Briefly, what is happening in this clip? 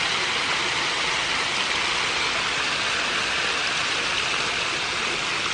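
Steady watery splashing and rippling of a dense mass of baby hybrid magur catfish churning the shallow water at the surface as they go for floating feed.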